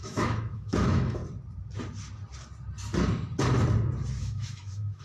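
Hollow knocks and slaps on a thick 8 mm PVC ceiling panel as it is forced by hand into the neighbouring panel's groove: a tight fit typical of good-quality, stiff PVC. Two loud knocks come about a second in and about three and a half seconds in, with lighter taps around them.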